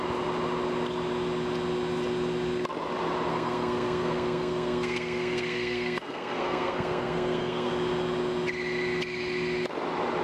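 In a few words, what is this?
ventilation system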